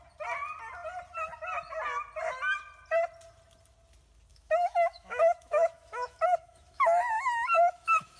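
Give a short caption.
A pack of beagles baying and howling on a rabbit's trail, several voices overlapping.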